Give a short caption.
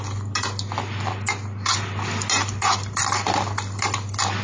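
A metal spoon clinking and scraping against a small metal kadai in irregular quick clicks, stirring cashews and raisins frying in ghee. A steady low hum runs underneath.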